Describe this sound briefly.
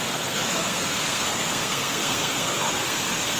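Muddy rainwater floodwater rushing and churning in a fast torrent, a loud, steady rush of water.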